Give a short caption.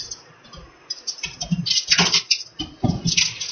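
Hands handling a washing machine's thin sheet-metal rear panel: scattered knocks, scrapes and rustles.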